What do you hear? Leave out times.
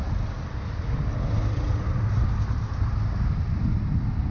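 Wind buffeting the microphone of a camera on a moving bicycle, with car traffic on the street going by.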